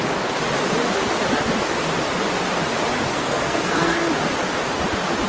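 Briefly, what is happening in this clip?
River rapids rushing steadily: white water churning over rocks, an unbroken roar of moving water.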